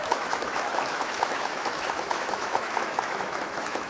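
Audience applauding: a room of people clapping steadily, with one nearby clapper's claps standing out at about four a second.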